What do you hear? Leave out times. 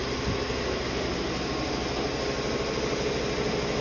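Steady low drone of an idling engine.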